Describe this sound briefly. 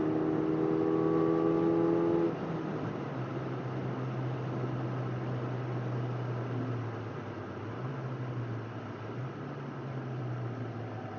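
Ford Fiesta ST Mk7's turbocharged 1.6-litre four-cylinder, heard from inside the cabin at track speed.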